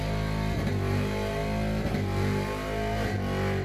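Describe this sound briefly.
Car doing a burnout: the engine is held at high revs that rise and dip again and again, over the hiss and squeal of spinning tyres.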